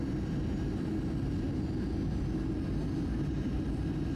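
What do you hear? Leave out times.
Steady cabin noise inside a Southwest Airlines Boeing 737 on approach to land: a low, even rumble of the jet engines and rushing airflow, with a faint steady whine above it.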